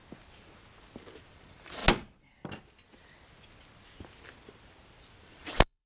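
Sledgehammer striking the wooden support legs under a chicken coop: two loud, sharp blows about four seconds apart, with light scuffing of boots between them. The blows knock the legs loose from the coop.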